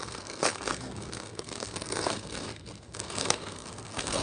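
Packaging crinkling in irregular crackles as it is handled and opened to take out a sweatshirt.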